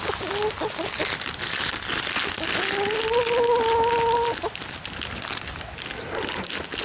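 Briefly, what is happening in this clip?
Plastic marshmallow bag crinkling and rustling in a hand, mixed with footsteps crunching through dry leaves.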